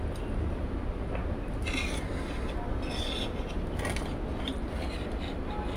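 Close-up eating sounds from a rice meal eaten by hand: fingers mixing rice against a steel plate and chewing, heard as a few short crisp scrapes and squishes over a low steady hum.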